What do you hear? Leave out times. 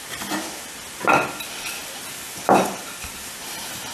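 Kitchen utensils knocking against a wooden pastry board while dough is being rolled out: four sharp knocks.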